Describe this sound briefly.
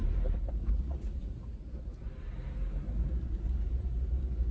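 Toyota Land Cruiser 70 engine and drivetrain running as it drives along a rough dirt track, heard from inside the cab as a steady low rumble.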